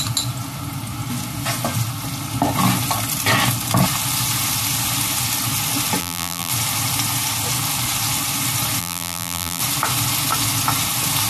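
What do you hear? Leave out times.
Onions, diced meat and sliced green peppers sizzling in a frying pan while a wooden spoon stirs them.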